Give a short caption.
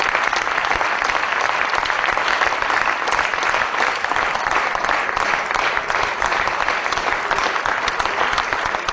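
Audience applauding.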